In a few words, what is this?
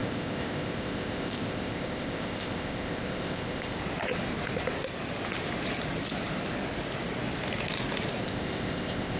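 spoon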